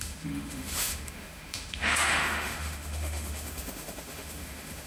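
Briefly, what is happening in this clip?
Coloured pencil shading on a sheet of paper: faint, soft scratching strokes, with a few light ticks.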